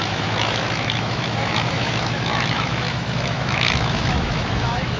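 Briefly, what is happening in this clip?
Douglas C-47/DC-3 Dakotas taxiing past on grass, their twin radial engines and propellers running with a steady low drone.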